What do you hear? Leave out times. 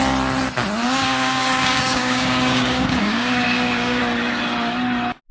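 A modified car's engine accelerating hard away. Its pitch climbs and drops sharply at three upshifts while fading into the distance. After a cut, a turbocharged car's engine runs loud and steady under full load on a dyno, its pitch climbing slowly.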